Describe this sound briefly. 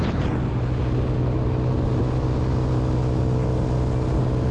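A Jasscol 200cc trike's engine running steadily while riding, with wind noise on the microphone.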